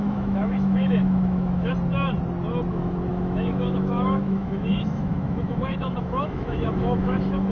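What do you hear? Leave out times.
Ferrari 458 Italia's 4.5-litre V8 heard from inside the cockpit at speed on track.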